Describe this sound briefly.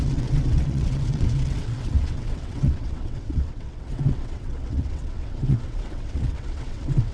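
Rain on a car's windshield heard from inside the cabin over the low, steady rumble of the car.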